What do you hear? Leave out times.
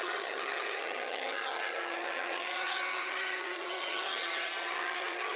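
Several 1000cc superbike racing engines pass one after another, their overlapping notes rising and falling in pitch as the riders accelerate and change gear.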